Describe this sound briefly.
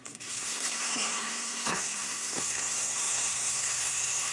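Freshly burnt, melted Motorola cell phone sizzling and crackling in an opened microwave.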